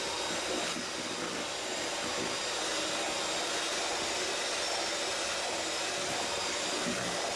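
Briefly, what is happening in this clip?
Handheld electric mixer switching on and running at a steady speed, its beaters creaming butter, sugar and egg yolks in a bowl, with a faint steady whine over the motor.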